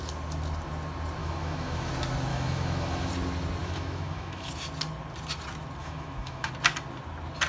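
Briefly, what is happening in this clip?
Light clicks and taps of hard plastic as pens are handled in a Rotring Isograph set's plastic tray and its clear plastic lid is fitted back on, over a steady low hum.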